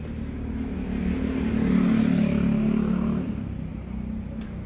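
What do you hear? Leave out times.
Road traffic: several vehicles pass one after another, their engine and tyre noise swelling and fading.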